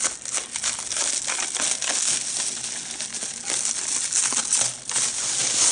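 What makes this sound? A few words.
plastic wrap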